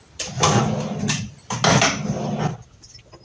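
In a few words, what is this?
lathe chuck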